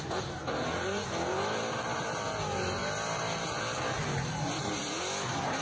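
Drift cars sliding with engines revving up and down at high rpm and tyres screeching under wheelspin.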